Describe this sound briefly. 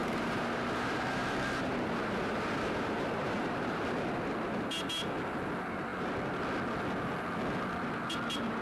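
Yamaha R15 V3's single-cylinder engine running at riding speed under a steady rush of wind and road noise.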